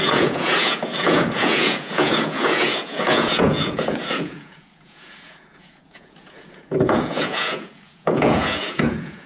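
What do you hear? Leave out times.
A hand tool worked over wood in repeated strokes.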